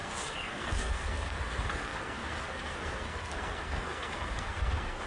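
Steady background hiss in an open-sided sheep barn, with an uneven low rumble like wind on the microphone and one faint short chirp a little under half a second in.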